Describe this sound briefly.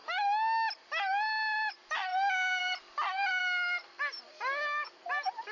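Sled dogs whining.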